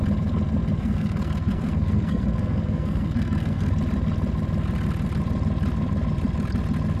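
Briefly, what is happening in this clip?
A boat motor running steadily at low speed: an even low hum with a thin steady whine above it.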